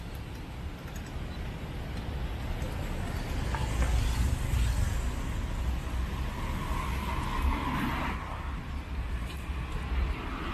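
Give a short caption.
Road traffic passing on a city bridge.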